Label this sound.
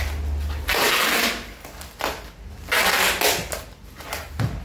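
packing tape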